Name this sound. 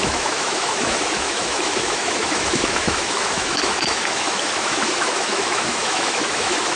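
stream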